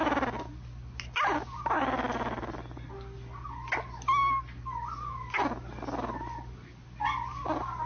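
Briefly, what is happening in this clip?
Sleeping puppy whimpering, yipping and growling softly in its sleep.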